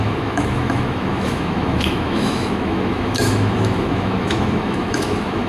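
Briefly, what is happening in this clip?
Metal spoon clinking against a ceramic bowl and a stainless steel bowl while eating: about seven separate clinks.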